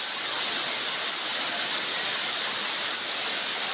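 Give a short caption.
Heavy rain falling steadily onto a wet yard, a dense, even hiss of a downpour.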